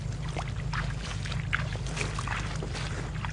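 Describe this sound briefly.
Footsteps through wet grass and low leafy plants, with leaves brushing against the legs.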